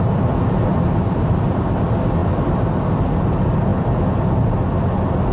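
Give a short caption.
Steady road and engine noise inside a car cruising at highway speed.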